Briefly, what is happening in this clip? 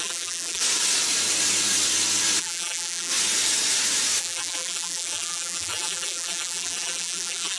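Battery-powered Tomy Trackmaster / Plarail toy train running, its small electric motor and gearbox giving a steady, even whir with no breaks.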